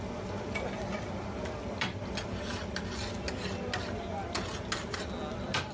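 Long-handled metal ladle clinking and scraping against a large round flat pan as the cook stirs the oil pooled in the middle, in sharp irregular strikes about ten times, over a steady sizzle of frying.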